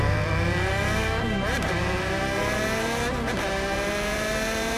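Triumph Street Triple RS's three-cylinder engine accelerating hard, its pitch climbing steadily, with two short dips, about one and a half seconds in and again after three seconds, as it shifts up a gear each time.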